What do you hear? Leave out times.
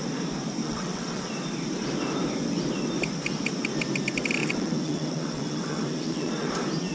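Steady high-pitched insect chorus, crickets chirring.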